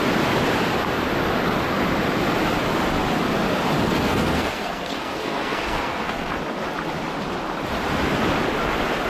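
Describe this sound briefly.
Small surf breaking and washing up on a sandy shore, a steady rushing wash, with wind now and then buffeting the microphone.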